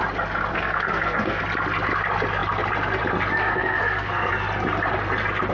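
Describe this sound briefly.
Water splashing and bubbling steadily at the surface of a koi fry tank, with a low steady hum beneath.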